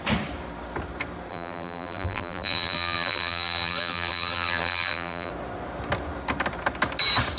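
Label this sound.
drill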